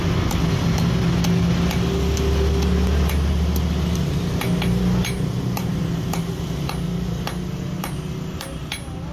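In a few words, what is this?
hammer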